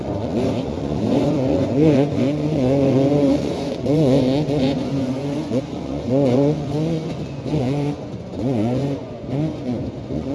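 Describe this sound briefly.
Several motoball motorcycles revving up and down at close range, their engine pitch rising and falling over and over.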